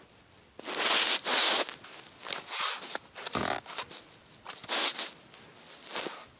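Fabric rustling and scraping close to the microphone in several short bursts, the loudest about a second in.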